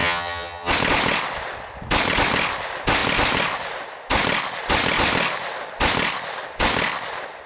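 Grand Power K100 pistol firing eight shots at a steady pace, about one a second, each shot followed by a long echoing decay.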